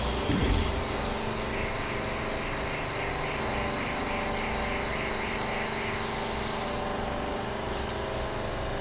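A steady engine drone in the background, holding one pitch throughout with a stack of even tones. Faint clicks of eating are heard near the end.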